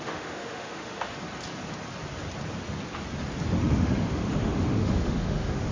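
Steady rain falling, with a low rumble of thunder that swells about three and a half seconds in and keeps rolling.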